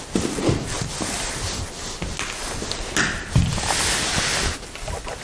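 Soft footsteps on a littered floor, with a couple of sharp clicks and a short stretch of rustling about three seconds in.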